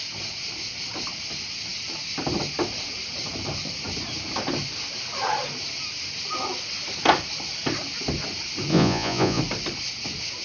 Soundscapes > Nature
18/07/2025 - Villa Borghese, Rome Morning on a row boat on a pond located in Villa Borghese] Zoom H2N